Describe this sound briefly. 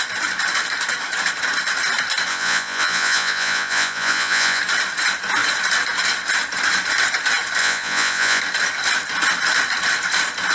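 Shuttle power looms weaving wool blankets, a dense, regular mechanical clatter of shuttles and beaters.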